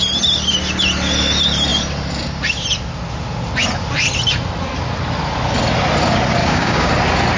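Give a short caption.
Outdoor ambience around macaques in the trees.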